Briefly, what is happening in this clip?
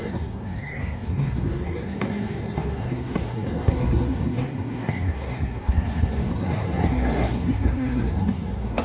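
Wind rushing and gusting over the microphone.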